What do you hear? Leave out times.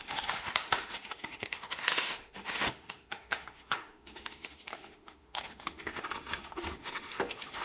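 Plastic lure packaging crinkling and clicking as it is handled.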